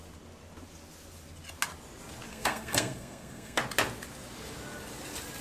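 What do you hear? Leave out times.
Cutlery and dishes clinking at a restaurant table.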